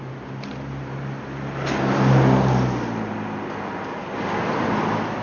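City street traffic: a vehicle engine running with a steady low hum that stops about two and a half seconds in, and cars passing by, the loudest about two seconds in and another about four and a half seconds in.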